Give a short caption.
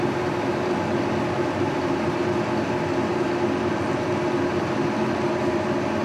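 A 1943 Brown & Sharpe No. 2 Plain milling machine running under load, its horizontally swung head cutting the side of an aluminum block: a steady machine hum with several held tones over continuous cutting noise.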